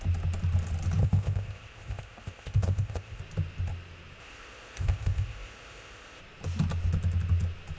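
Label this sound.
keyboard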